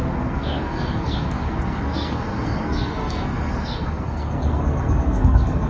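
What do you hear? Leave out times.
Birds chirping in the background.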